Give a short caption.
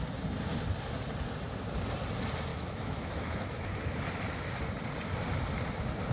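Wind buffeting the microphone over a steady rushing hiss from the steaming mud pool of Mud Volcano, a Yellowstone mud pot, with no sharp events.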